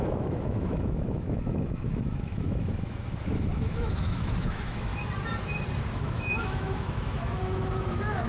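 Motorbike engine running while it is ridden, with a steady low rumble throughout.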